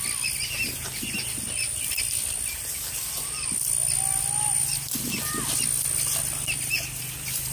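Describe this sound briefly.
A goat grazing in green fodder, tearing and chewing the plants, with a few sharp clicks spread through it. Scattered faint bird chirps sound over a low steady hum.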